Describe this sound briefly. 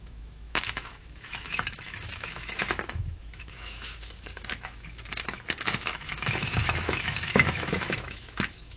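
Hands crushing and crumbling soft blocks of gym chalk into powder: irregular crunching and crackling, with sharp little snaps as pieces break.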